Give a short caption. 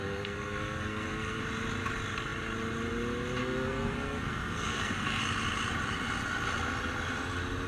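Motorcycle engine heard from on the bike while riding, its pitch rising again and again as it accelerates, over a steady rush of wind and road noise.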